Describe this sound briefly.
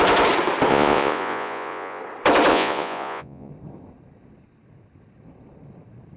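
Belt-fed machine gun firing about a dozen short bursts of rapid shots, each trailing off in a long echo.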